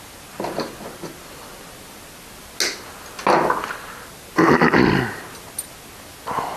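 Small metal spinnerbait parts being slid off the lure wire and set down on a metal sheet: a sharp clink about three seconds in, then clattering rattles, the loudest a quick run of clinks around five seconds in, with softer handling clicks before and after.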